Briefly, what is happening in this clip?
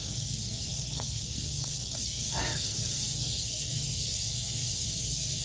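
Steady high-pitched insect chorus in the open air, with a low rumble underneath and a few faint clicks.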